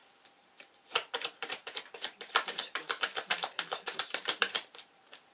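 Tarot cards being shuffled by hand: a fast, even run of card slaps and clicks, about six to eight a second, starting a little over half a second in and stopping near the end.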